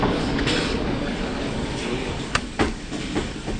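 Restaurant background noise, a steady low rumble, with a few sharp clicks and knocks about two and a half to three and a half seconds in as a laminated menu is handled and its pages turned.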